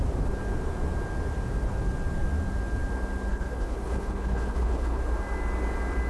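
Ambient soundtrack drone: a steady low rumble under sustained high ringing tones, with a second high tone joining about five seconds in.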